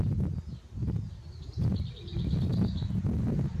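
A small songbird chirping a quick run of repeated high notes about halfway through, over a steady low rumble.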